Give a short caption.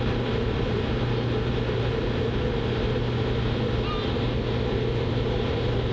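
Steady drone of a ship's engines and machinery heard from on board, a deep hum with a higher hum over it, unchanging throughout.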